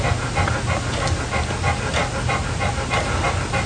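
A dog panting close by, in quick, even breaths.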